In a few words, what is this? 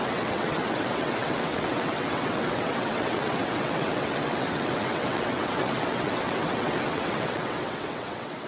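waterfall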